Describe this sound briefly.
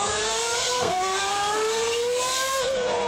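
Open-wheel single-seater race car engine revving high as the car laps the circuit. Its pitch slides down and climbs back several times through gear changes.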